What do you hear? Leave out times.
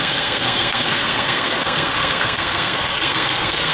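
N-gauge model freight train running on tight curved TOMIX track: a steady hissing rattle of the small wheels on the rails and the locomotive's motor, with faint ticks throughout.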